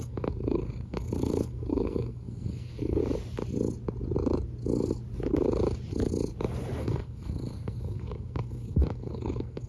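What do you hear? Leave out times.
Tabby cat purring steadily close to the microphone.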